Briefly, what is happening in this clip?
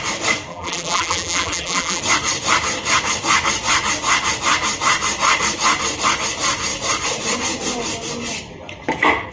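A wooden board being sanded by hand.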